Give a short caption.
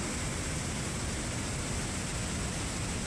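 A large waterfall, a heavy volume of white water pouring over rock, making a steady, dense rushing roar with a deep rumble underneath.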